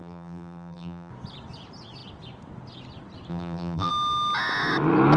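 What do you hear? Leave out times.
A steady background hiss.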